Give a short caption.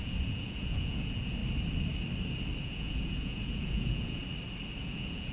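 Thunder rumbling in long rolls that swell and fade, with rain falling throughout. A steady high-pitched tone runs underneath.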